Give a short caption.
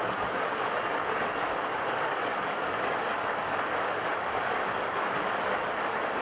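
Steady rushing noise on the flight deck of an Airbus A330-300 in the climb, from airflow around the cockpit and the air conditioning.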